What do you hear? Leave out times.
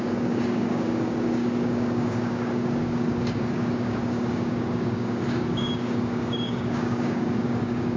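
Speed Queen 125 lb washer-extractor running its wash cycle, the drum tumbling a load of heavy mats over a steady motor hum.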